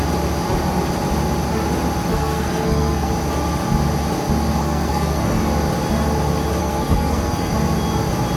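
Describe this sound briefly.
Rubasse near-infrared drum coffee roaster running empty while it preheats and holds at its charge temperature: a steady mechanical hum with a constant hiss of air.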